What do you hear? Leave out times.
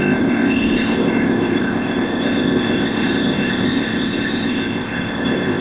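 Freight train's covered hopper cars rolling past, with a steady rumble of steel wheels on rail and high, drawn-out squealing from the wheels that comes and goes.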